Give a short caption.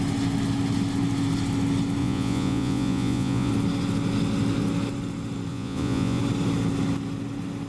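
John Deere 9610 Maximizer combine harvesting soybeans: its six-cylinder diesel engine and threshing machinery run under load in a steady drone with a strong low hum.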